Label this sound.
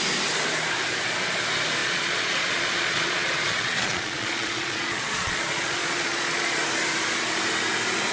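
shop vac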